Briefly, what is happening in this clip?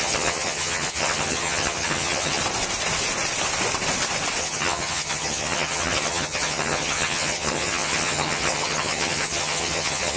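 Hailstorm with heavy rain: a steady hiss of rain with many small hailstone hits on bare ground.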